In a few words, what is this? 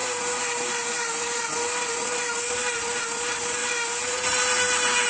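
engraver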